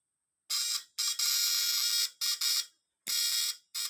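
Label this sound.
fish stunner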